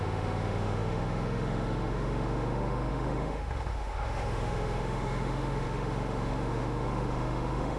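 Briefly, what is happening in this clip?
Royal Enfield Interceptor 650 parallel-twin engine through AEW TE101 aftermarket exhausts: the motorcycle accelerating through the gears.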